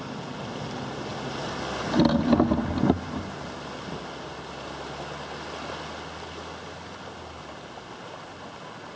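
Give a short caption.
A four-wheel drive's engine drones as it drives through a shallow river, its bow wave rushing and splashing.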